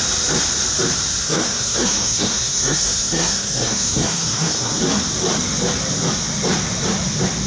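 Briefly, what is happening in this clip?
BR Standard Class 7 'Britannia' steam locomotive starting away.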